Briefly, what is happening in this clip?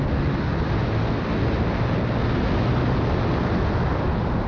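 Honda CRF125's single-cylinder four-stroke engine running hard at racing speed, over wind noise.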